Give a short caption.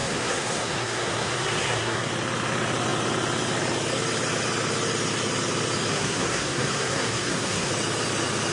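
Large band saw with big spoked wheels in a wooden frame running steadily while its blade rips through timber boards.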